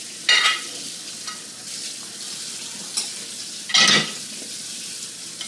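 Golden retriever licking dirty dishes, a steady wet licking with two loud clatters of dishes knocking together, about half a second in and again about four seconds in.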